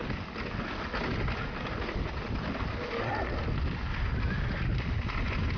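Mountain bike descending a rocky dirt singletrack, with wind buffeting the microphone. Tyres roll over the dirt and the bike rattles and knocks over rocks in short, uneven jolts.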